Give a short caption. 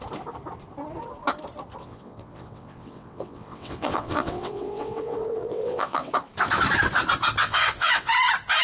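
A flock of chickens clucking and calling in short, scattered calls.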